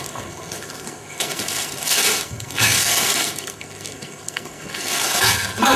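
Plastic bag rustling and crinkling in a couple of short bursts as produce in a metal basin is handled, with a light clink. A voice calls out near the end, the loudest sound here.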